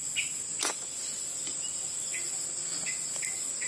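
Steady high-pitched chirring of crickets, with a single sharp click about a second in.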